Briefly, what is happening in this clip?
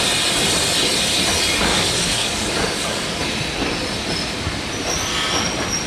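Industrial saddle-tank steam locomotive passing close with a goods train: a loud, steady hiss of steam.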